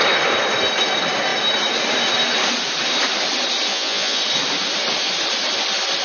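Vertical baling machine for sugar packs running: a loud, steady mechanical hiss and whir, with a higher hiss joining about two and a half seconds in.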